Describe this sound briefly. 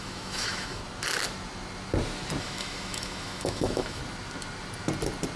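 A scatter of short clicks, knocks and rustles as tools and PVC trim boards are handled on a plywood work table: a cordless drill set down and a face clamp worked and released at a pocket-screwed joint.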